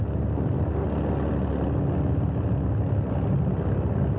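Tracked over-snow vehicle running across the ice sheet: a steady low engine and track rumble with a faint constant hum.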